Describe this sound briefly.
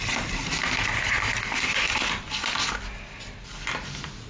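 Paper rustling and crinkling in irregular bursts as a sheet of paper is folded and its creases pressed down by hand.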